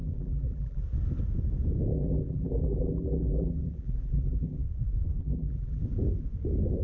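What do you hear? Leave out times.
Wind buffeting a GoPro Hero5 Black's microphone during a slow ski run downhill, a rough, uneven rumbling noise with the skis sliding over snow underneath.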